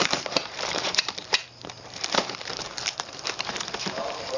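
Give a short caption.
Cardboard and packing tape being cut with a box cutter and torn apart: irregular scraping, crackling and crinkling of tape and paper.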